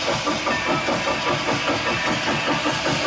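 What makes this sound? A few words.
steam locomotive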